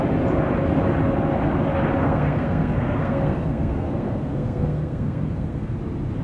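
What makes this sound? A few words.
jet airliner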